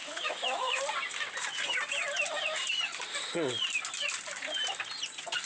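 Young chickens peeping in a busy chorus of short, high, falling chirps, with lower clucking calls from older birds underneath and a single deeper falling call about three and a half seconds in.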